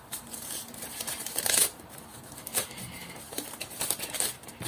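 A folded sheet of thin paper rustling and crinkling in irregular bursts as hands unfold it, with a sharper crackle near the end.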